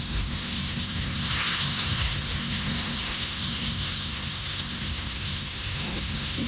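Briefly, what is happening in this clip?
Egg-and-flour-coated fish fillets sizzling steadily in hot oil in a frying pan.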